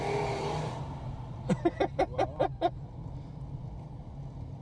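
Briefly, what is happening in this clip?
Car driving slowly, heard from inside the cabin as a steady low engine and road hum.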